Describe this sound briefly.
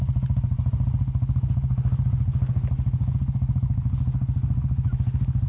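ATV engines running.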